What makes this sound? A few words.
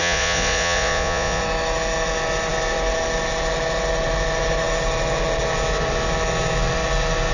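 lens edger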